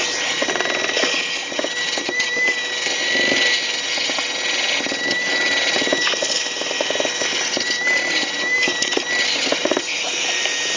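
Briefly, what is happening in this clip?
Vacuum cleaner running steadily with a high whine that wavers slightly in pitch, its hose nozzle sucking over car carpet, with scattered short clicks.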